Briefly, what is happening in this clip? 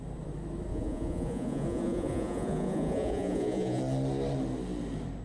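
A motor vehicle driving past close by.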